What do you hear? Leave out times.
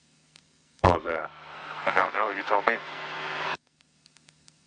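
Cockpit headset intercom audio: three short bursts of radio-like speech, each cutting in and out abruptly, over a steady low hum and faint static hiss.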